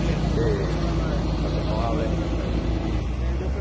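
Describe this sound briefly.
Street traffic.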